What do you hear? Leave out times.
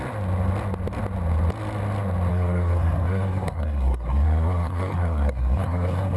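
Kawasaki KFX 450R quad's single-cylinder four-stroke engine running on the trail.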